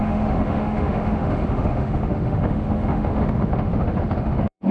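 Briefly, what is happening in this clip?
Outboard motor pushing an inflatable boat across a lake at steady speed, with wind and water noise over its running hum.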